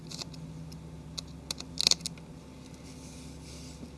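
Light, scattered clicks and taps of a small Phillips screwdriver undoing a tiny screw on a tablet's loudspeaker and of the screw and tablet being handled, the loudest cluster of taps about two seconds in.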